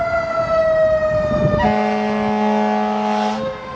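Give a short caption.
Fire engine siren winding slowly down in pitch and being spun back up several times, the slow coast-down of a mechanical siren.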